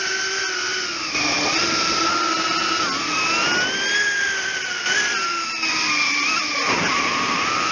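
Brushless motors of a small 135 mm FPV quadcopter whining, the pitch wavering up and down with throttle, with a brief dip near the end.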